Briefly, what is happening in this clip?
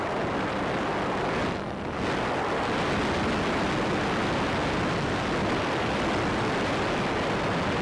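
Steady rush of wind and electric motor-driven propeller on the onboard camera of a Multiplex Solius electric RC glider flying under power.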